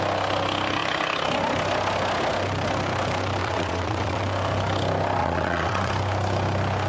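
DFR4-550s drum chipper running steadily while wood slats are fed into its spiked feed roller. It makes a constant low hum under a loud, even rushing noise.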